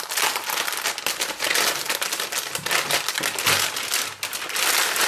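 Plastic anti-static bag crinkling and crackling as a motherboard is worked out of it. The crackling is dense and continuous and dies away near the end.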